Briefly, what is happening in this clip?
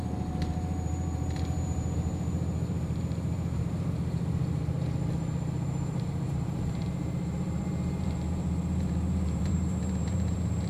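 JR Hokkaido KiHa 40 diesel railcar's engine idling steadily while the car stands still.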